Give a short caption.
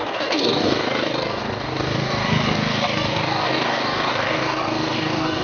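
Pressure washer running, its wand jetting water into a bucket of car-wash soap to whip it into foam.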